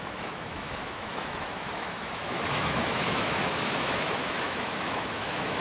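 Lake waves washing and breaking against shoreline rocks, with wind buffeting the microphone. The surf gets louder about two and a half seconds in.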